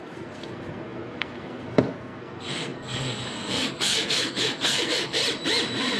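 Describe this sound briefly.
DeWalt cordless drill driving a 3/8-16 tap into the holes of a 3D-printed PLA bracket, tapping threads. The motor whines in repeated short runs that speed up and slow down.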